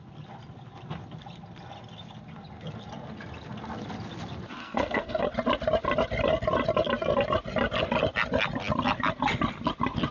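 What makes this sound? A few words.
pig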